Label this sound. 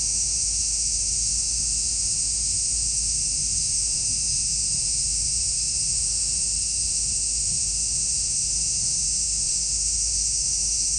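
insects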